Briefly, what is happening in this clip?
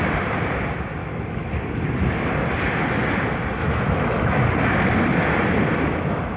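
Small sea waves breaking and washing up a sandy beach.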